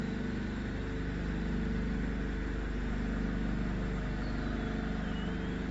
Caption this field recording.
pump of a small sewage treatment plant, the city, the country & me: march 5, 2013